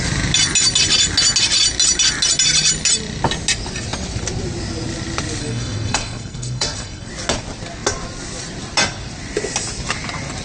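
A butcher's steel blade clinks rapidly against metal for a couple of seconds, then strikes five sharp, separate chops a little under a second apart.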